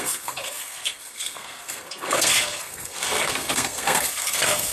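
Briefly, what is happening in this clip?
A handful of short, irregular knocks and scrapes from hands-on work on the wooden pallet-wall frame.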